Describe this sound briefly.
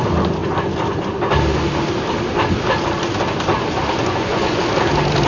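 Sailboat riding out a gale of about 35 knots, heard from inside the cabin: a steady rush of wind and sea with irregular knocks and rattles from the rigging, halyards banging on the mast.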